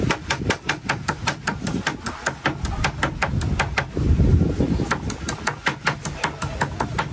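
Steady, rapid chopping: sharp knocks at about three to four strokes a second, with a low rumble underneath.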